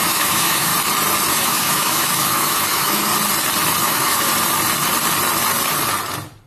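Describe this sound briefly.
Philips countertop blender running, crushing ice with red syrup and milk into a smooth slush.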